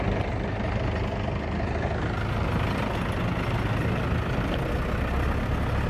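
Diesel tractor engines running steadily as the tractors drive slowly across a yard: first a blue New Holland, then a red Zetor.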